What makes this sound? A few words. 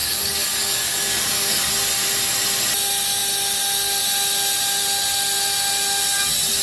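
CNC router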